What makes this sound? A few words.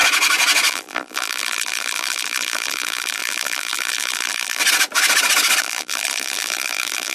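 hacksaw, angle grinder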